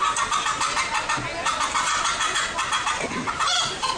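Chicken-like clucking: a quick run of short, repeated clucks.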